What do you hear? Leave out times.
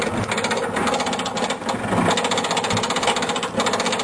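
Steel roller coaster train being hauled up its chain lift hill, the lift clattering rapidly and steadily.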